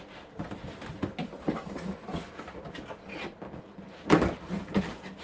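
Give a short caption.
Large cardboard box being handled and opened by hand.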